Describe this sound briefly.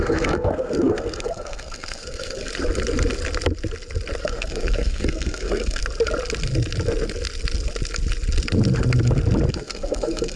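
Muffled rushing and gurgling of water heard through a camera held underwater, with a few sharp knocks.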